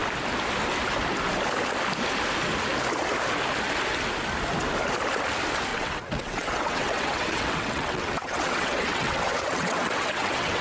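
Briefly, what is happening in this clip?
Wave-pool waves rushing and splashing, a loud steady churn of water that rises and falls as the swells come through.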